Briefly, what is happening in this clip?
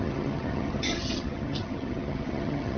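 A spatula stirring and tossing chicken wings and long beans in a stainless steel wok, with scattered knocks and short scrapes against the pan.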